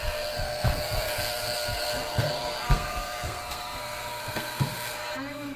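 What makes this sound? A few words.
hair clippers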